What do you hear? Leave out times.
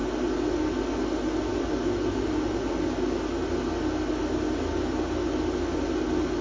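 Electric blower fans of Gemmy Airblown inflatable ghosts running steadily, keeping them inflated: an even, unchanging hum with a hiss over it.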